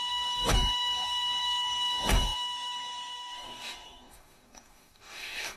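Two heavy thuds, about a second and a half apart, over a steady high ringing tone that cuts off about four seconds in, followed by faint shuffling and rustling.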